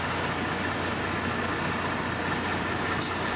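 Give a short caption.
Cabin noise of a LiAZ 5292.22 city bus under way: the diesel engine and drivetrain hum, holding steady.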